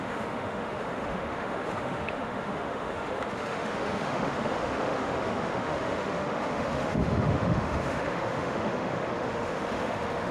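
Flood-swollen river running high and fast, a steady rush of water over rapids that grows a little louder about three and a half seconds in. A brief low thump about six and a half seconds in.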